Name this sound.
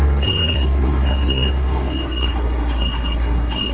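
dumper truck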